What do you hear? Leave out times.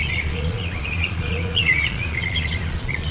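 Many small birds chirping continuously in a dense chorus of quick, high calls, over a steady low hum.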